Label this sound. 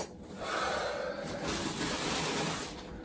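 plastic wrap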